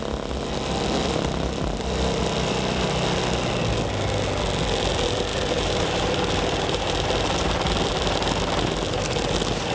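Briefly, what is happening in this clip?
Off-road motorcycle engine running steadily as it rides over rough ground, heard from on the bike.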